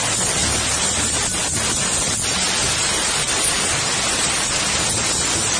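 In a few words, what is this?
air blow gun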